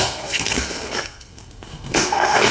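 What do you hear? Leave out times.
Irregular clicks, knocks and brief scrapes from the phone being handled and moved about.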